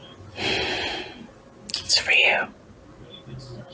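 A breathy exhale, then a short whispered word from a person's voice about two seconds in, preceded by a faint click.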